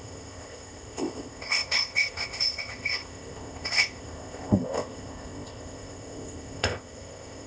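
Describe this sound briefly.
Kitchen clatter: dishes, glassware and utensils clink and knock now and then, over a steady low hum.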